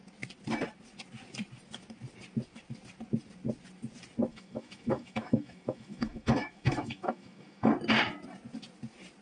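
Dumpling dough being kneaded and pressed by hand on a silicone pastry mat: a run of soft, irregular knocks and squishes, with two louder knocks close together about seven and a half seconds in.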